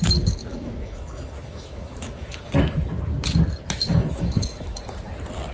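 A kitten playing with a ruler: a few faint, scattered knocks of paws and teeth on the ruler and the couch cushion, with the small bell on its collar giving brief faint jingles.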